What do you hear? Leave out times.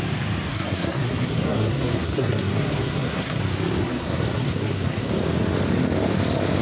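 Dirt bike engines running at low revs as the bikes pick their way through a shallow rocky river, a steady low rumble over the rush of the water.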